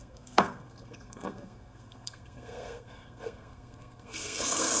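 A person slurping a mouthful of Jjapaghetti black-bean noodles off chopsticks: one loud, hissing slurp about a second before the end. A sharp mouth click comes about half a second in, followed by soft smacking sounds.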